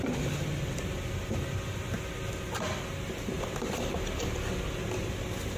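Cardboard box being handled and opened: scattered light taps and knocks, the sharpest about a third of half a second in and again near the middle, over a low steady hum.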